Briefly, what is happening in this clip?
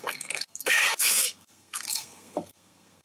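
Close-miked mouth sounds of someone eating a snack: wet clicks and smacks of chewing.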